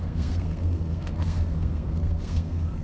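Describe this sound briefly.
Low, steady rumble of a small boat's motor.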